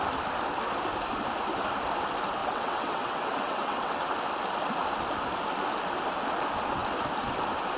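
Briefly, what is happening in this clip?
Small mountain stream splashing down a short cascade over rocks: a steady, even rushing of water.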